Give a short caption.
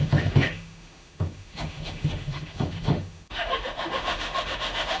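Hand-tool strokes rasping a wooden dowel clamped in a bench vise.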